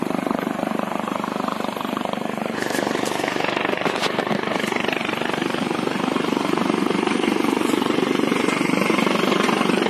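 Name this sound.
helicopter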